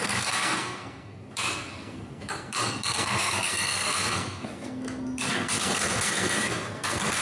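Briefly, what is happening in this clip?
A hand-held hacksaw blade sawing through an aluminium LED profile to cut it to length: stretches of rough scraping strokes with short pauses and a few clicks and knocks between them.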